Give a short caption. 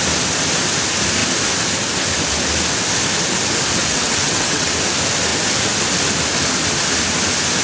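Rushing water of a waterfall or stream, a steady, even rush that does not change, heavy in hiss.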